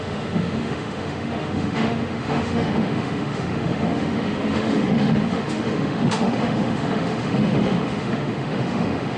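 KiHa 120 diesel railcar running along the line, heard from on board: a steady engine and rolling noise with occasional wheel clicks over rail joints. It grows a little louder in the second half as the train runs into a covered snow shed.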